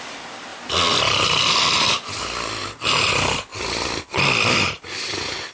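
A sleeping man snoring loudly through an open mouth: one long harsh snore about half a second in, then a quick run of shorter snores, each a little over half a second, that stops abruptly near the end.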